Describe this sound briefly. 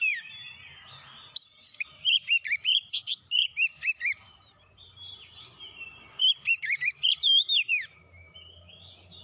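Oriental magpie-robin (kacer) singing.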